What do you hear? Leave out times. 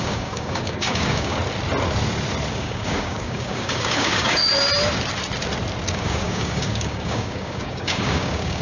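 Unimat 09 track tamping machine at work: a steady diesel and hydraulic drone.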